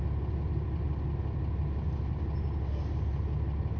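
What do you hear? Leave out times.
Cummins ISL9 diesel engine of a NABI 40-SFW transit bus running, heard from inside the bus as a steady low drone that shifts slightly in pitch a few times.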